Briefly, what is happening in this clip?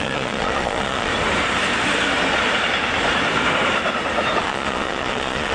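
Intermodal freight train of container wagons, hauled by a Hector Rail electric locomotive, passing at speed close by: a loud, steady noise of wheels rolling over the rails.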